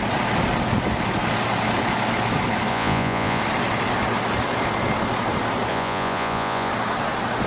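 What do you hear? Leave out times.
A large vehicle engine idling steadily: a constant low hum over even outdoor noise, broken by two brief dips.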